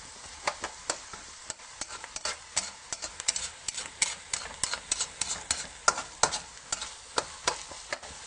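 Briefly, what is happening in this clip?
Diced onions sizzling in hot oil in a wok, with a steady hiss. A plastic spatula stirs them, scraping and clicking against the pan again and again.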